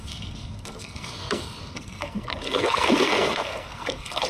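Kayak paddle strokes splashing in the water, with a single sharp knock about one and a half seconds in.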